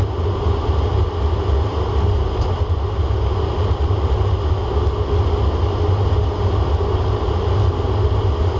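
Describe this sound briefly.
Cabin noise of a DHC-8 Q400 taxiing, its Pratt & Whitney PW150A turboprops and six-blade propellers running at low taxi power: a loud, steady low drone with a few faint steady tones above it, heard from a window seat beside the propeller.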